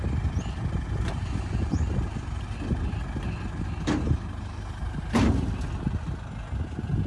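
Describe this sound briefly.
Flatbed tow truck's engine idling with a steady low rumble. A few sharp knocks sound over it.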